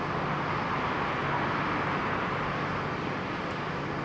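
Steady background hiss with a low hum, swelling a little about a second in and easing off again.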